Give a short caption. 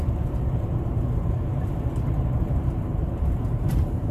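Steady low road and engine rumble heard inside a pickup truck's cab while it drives along a highway.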